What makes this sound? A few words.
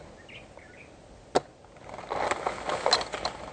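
airsoft gun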